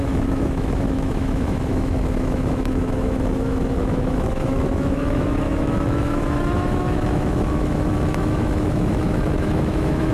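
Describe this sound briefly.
Suzuki sportbike engine pulling steadily at highway speed, its pitch climbing slowly as the bike accelerates, over heavy wind rush on the microphone.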